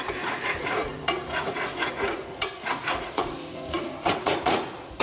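A metal spatula stirring and scraping a masala of onion and spices frying in oil in a pan, over a steady sizzle. The spatula clinks against the pan again and again, with a quick run of sharper strikes near the end.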